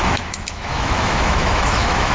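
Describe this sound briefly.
Remington Model 1875 single-action CO2 air revolver firing wadcutter pellets.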